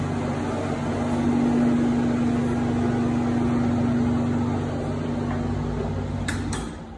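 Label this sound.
ventilation fan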